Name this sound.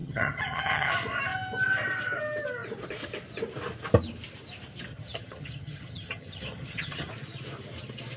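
rooster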